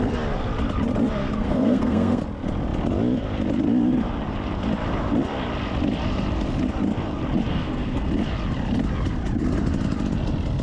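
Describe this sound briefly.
Enduro motorcycle engine running as it is ridden, its pitch rising and falling again and again with the throttle.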